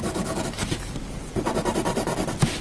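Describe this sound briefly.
2B mechanical graphite pencil hatching on paper: quick, short strokes scratching in rapid succession.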